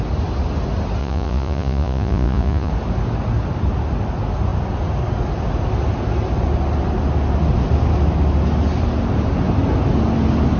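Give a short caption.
Road traffic on a city street.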